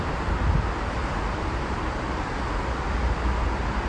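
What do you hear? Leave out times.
Steady city traffic noise, an even hiss over a low rumble of distant road traffic, with no train passing.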